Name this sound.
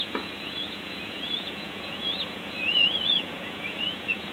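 bird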